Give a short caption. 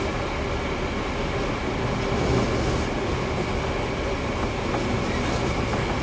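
Running noise of a Toei 5300 series subway train with Mitsubishi GTO-VVVF traction equipment, heard on board: a steady rumble of wheels on rail with faint steady motor tones.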